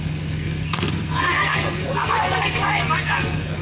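A volleyball struck hard once, a single sharp slap about a second in, followed by several voices shouting for about two seconds, over a steady low hum.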